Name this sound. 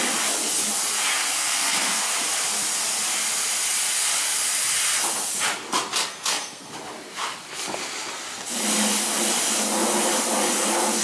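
airbrush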